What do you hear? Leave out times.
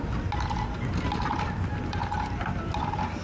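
Drumsticks and snare drum hardware clicking and tapping.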